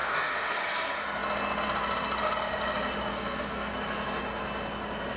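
Skilsaw circular saw running and ripping lengthwise through a wide wooden board: a steady motor whine over the blade's cutting noise. A little over half a second in, the higher hiss fades and the lower hum comes forward.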